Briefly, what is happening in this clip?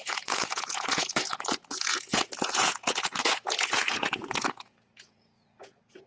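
Foil wrapper of a Clear Vision football trading-card pack crinkling and tearing as it is opened by hand.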